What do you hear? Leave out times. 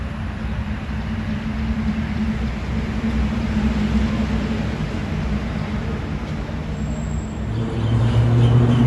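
Low engine hum of motor traffic.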